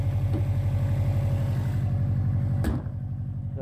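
Subaru Impreza WRX STI turbocharged flat-four engine idling steadily with an even low pulse. About three seconds in, the bonnet is slammed shut with a single sharp bang, after which the engine sounds more muffled.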